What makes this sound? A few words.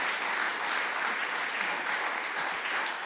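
applause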